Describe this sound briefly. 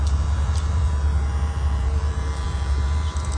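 Nova cordless hair trimmer running with a steady electric buzz while it trims the hairline at the back of the neck.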